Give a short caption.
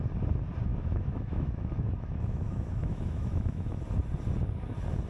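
Wind buffeting the microphone of an action camera on a racing bicycle at speed, a steady loud rumble.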